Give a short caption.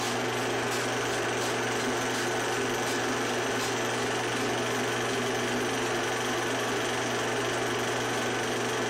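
Film projector running.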